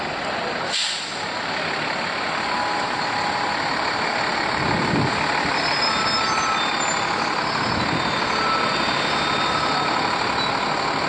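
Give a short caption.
Steady traffic and tram noise at a tram stop.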